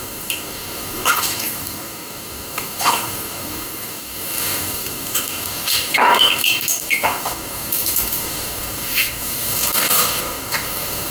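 Liquid seasonings poured and trickling into a glass mixing bowl, with a few light glass clinks. About six seconds in, a wooden spoon knocks and scrapes against the glass bowl while stirring the sauce, a quick run of knocks that is the loudest part. Near the end, shredded vegetables slide in from a metal dish.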